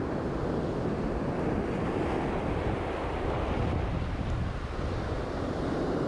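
Sea surf breaking and washing over a boulder shore, a steady rush of waves, with wind buffeting the microphone.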